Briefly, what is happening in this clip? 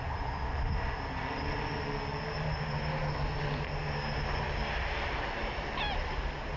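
Tricopter's electric motors whining steadily in flight overhead, with wind rumbling on the microphone.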